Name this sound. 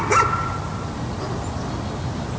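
dog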